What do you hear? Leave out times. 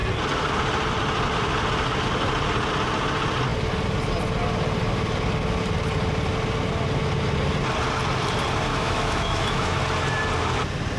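Street traffic: a steady low engine rumble with a faint constant hum, and louder stretches of passing-car and tyre noise.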